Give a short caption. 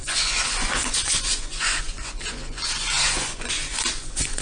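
Pages of a large hardcover art book being turned and smoothed by hand: paper rustling and swishing, with several sharper flicks.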